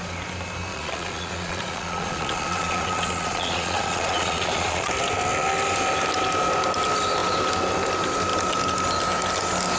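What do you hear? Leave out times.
A 16mm scale garden-railway locomotive running on 32mm gauge track: first a Locobox 'Darj' Garratt, loud with a lot of high-pitched running noise.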